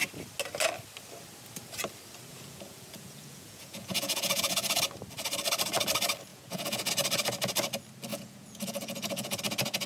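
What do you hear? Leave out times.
Hand saw cutting through 2-inch PVC pipe in several runs of quick back-and-forth strokes with pauses between.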